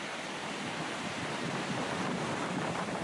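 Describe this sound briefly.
Sea surf breaking and washing up a sandy beach, mixed with wind buffeting the microphone.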